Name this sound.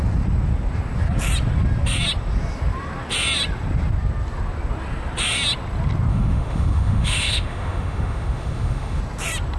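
squirrel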